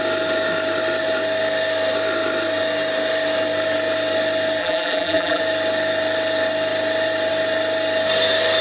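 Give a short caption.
Vacuum pump running steadily, a constant hum with a steady whine.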